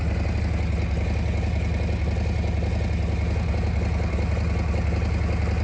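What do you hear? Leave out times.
Harley-Davidson Milwaukee-Eight V-twin, bored out to 117 cubic inches (1923 cc) with torque cams and Screamin' Eagle pipes, idling steadily.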